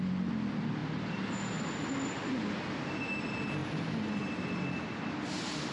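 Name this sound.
traffic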